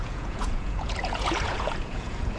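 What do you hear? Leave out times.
Steady wind rushing on the microphone, with a few scattered sharp clicks and taps.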